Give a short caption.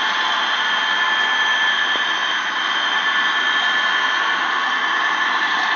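Three HO scale model diesel locomotives running along the track: a steady high-pitched whine over an even rolling hiss, with a few faint clicks.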